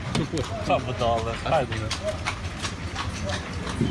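Speech for about the first two seconds, then rustling and light clicks from the camera being handled.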